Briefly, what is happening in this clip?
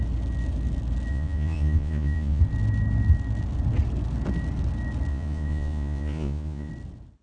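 Road and engine noise inside a car cruising at motorway speed: a steady low rumble.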